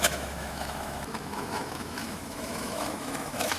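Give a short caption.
Skateboards on asphalt and concrete: wheels rolling.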